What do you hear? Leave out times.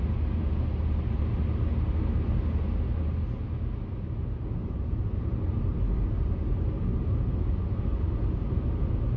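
Car driving at highway speed, heard from inside the cabin: steady tyre and road noise with a low rumble.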